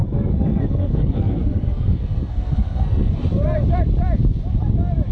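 Wind buffeting the microphone over a low rumble from the Caterpillar 323D excavator's diesel engine, with people calling out, a few short shouts a little past halfway.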